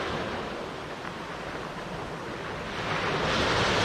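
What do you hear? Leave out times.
Ocean surf.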